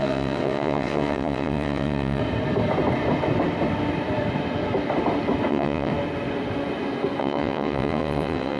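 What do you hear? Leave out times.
Stadler KISS double-deck electric multiple unit passing close by, its wheels clattering over the rails.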